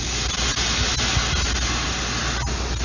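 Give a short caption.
Dosa batter hissing and sizzling steadily on a hot tawa as it is poured and spread thin with a ladle.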